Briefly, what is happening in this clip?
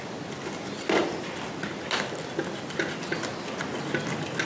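A 50-amp RV shore-power plug being worked into the trailer's power inlet and its threaded locking ring screwed tight: faint, irregular plastic clicks and knocks, a dozen or so spread unevenly, in an echoey shop.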